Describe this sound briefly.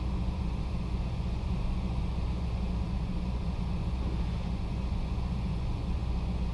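Cessna 172's piston engine and propeller droning steadily, heard from inside the cabin.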